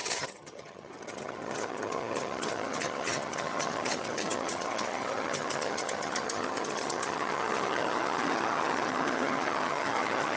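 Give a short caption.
Model train rolling along metal track, heard from a car riding in the train: a dense rattle of wheels clicking over rail joints.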